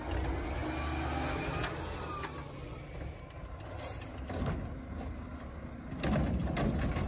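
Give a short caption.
Mack garbage trucks with Curotto-Can automated arms picking up and tipping wheeled carts. The diesel engines rev up and down as the hydraulic arms work, with knocks of the carts and several short hisses of the air brakes.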